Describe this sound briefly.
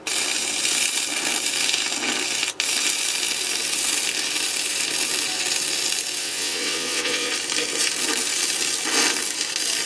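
Stick-welding arc from an inverter welder with a 2 mm Paton electrode at about 70 amps: a steady hissing arc.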